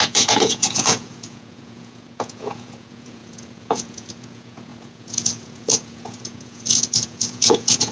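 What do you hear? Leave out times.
Light clicking and tapping of plastic in irregular clusters: a clear plastic mixing cup and stir stick knocking against each other and the silicone mold as resin is poured.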